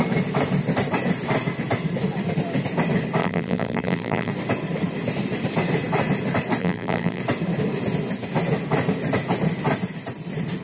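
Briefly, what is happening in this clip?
Blue Indian Railways express coaches passing slowly: a steady rumble with the clickety-clack of steel wheels over the rail joints, many sharp clicks following one another.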